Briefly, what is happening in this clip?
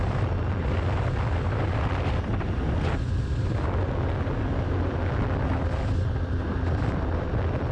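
Can-Am Outlander Max 1000 XTP quad's V-twin engine running while riding.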